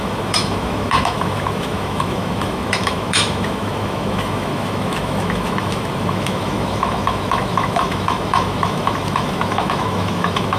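A spoon beating a thick pakora batter in a bowl, clicking against the bowl's side as the batter is whisked to get rid of lumps. A few scattered clicks at first, then, from about two-thirds of the way in, a quick, fairly regular clicking of several strokes a second.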